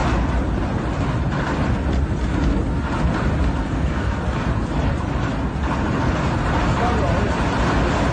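Loud dust-storm wind blowing without a break, buffeting the phone's microphone with a heavy low rumble.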